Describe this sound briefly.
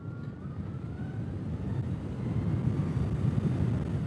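Zero SR/F electric motorcycle accelerating hard.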